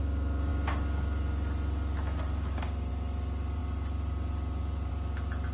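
A machine running aboard a boat: a steady, loud low drone with several constant tones. A few faint knocks come through about one and three seconds in.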